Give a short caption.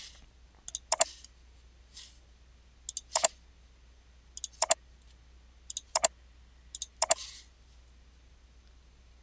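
Computer mouse button clicking.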